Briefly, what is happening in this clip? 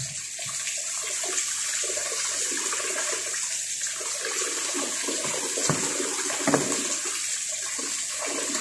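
Kitchen faucet running into a plastic colander as salmon pieces are rinsed, the water splashing steadily, with a few light knocks from the colander being handled.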